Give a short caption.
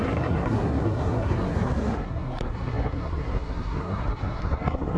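Wind rushing over the microphone of a moving motorcycle, with the engine and road noise running underneath.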